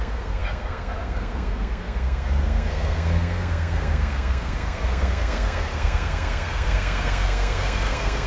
Innstraße, Innsbruck, Österreich - winter/schnee in st. nikolaus